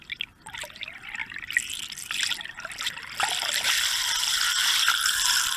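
Water splashing and gurgling around an underwater fishing camera as it comes up through the surface. It starts as scattered bubbling clicks and builds into loud, steady rushing and splashing about one and a half seconds in.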